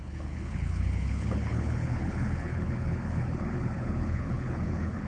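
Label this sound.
boat engine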